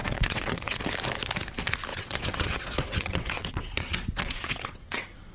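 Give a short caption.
Plastic packaging of Storm 360GT Searchbait soft-plastic swimbait bodies being handled and opened by hand.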